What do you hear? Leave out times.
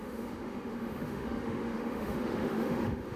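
SEPTA Silverliner IV electric commuter train rolling past close by.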